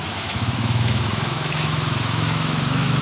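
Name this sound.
motor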